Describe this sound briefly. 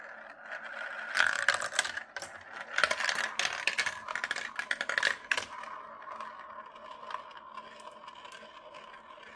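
Marbles rolling around translucent plastic marble-run funnels and spirals.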